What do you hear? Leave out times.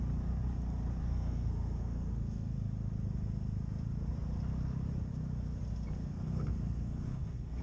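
CFMOTO UForce side-by-side's engine running steadily as it drives along a dirt trail: a low drone.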